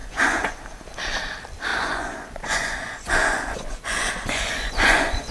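A hiker breathing hard from exertion while climbing a steep trail: quick, even breaths, about one to two a second.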